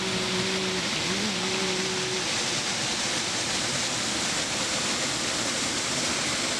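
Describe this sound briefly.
Waterfall pouring into a rock pool: a loud, steady rush of falling and splashing water.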